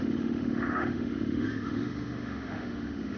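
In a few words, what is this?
motorcycle engine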